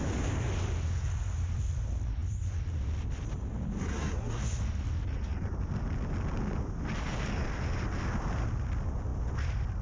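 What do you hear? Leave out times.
Loud freefall wind rushing and buffeting over the microphone of a skydiver's camera, with a deep rumble and gusty swells during terminal-velocity freefall.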